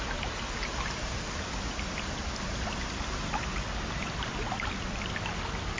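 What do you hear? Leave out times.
Steady rush of flowing river water, thick with small splashes and drips, with a low rumble underneath.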